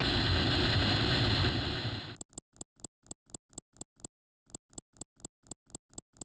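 After a moment of silence, a loud, even rush of noise lasts about two seconds and stops abruptly. It gives way to a rapid, regular ticking, about four ticks a second, which breaks off briefly and then resumes.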